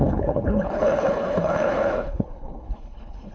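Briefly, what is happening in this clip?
Scuba diver breathing through a regulator underwater.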